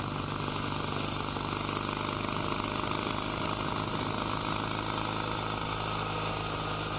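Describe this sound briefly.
Kawasaki W800 CAFE's air-cooled 773 cc vertical twin with a 360° crank, running at a steady cruise with the engine note holding its pitch, heard from on board over wind and road noise.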